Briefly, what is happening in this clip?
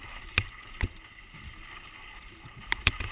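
Downhill mountain bike descending rough dirt and rock trail: low wind rumble on the microphone that swells and fades with speed, over constant sharp rattling clicks and knocks from the bike jolting over bumps.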